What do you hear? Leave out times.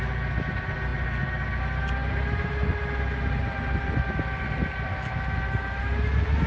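Forklift engine running at idle.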